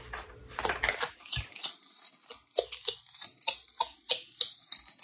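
Tarot cards being handled and laid out: a faint string of light, irregular card clicks and snaps, about three or four a second.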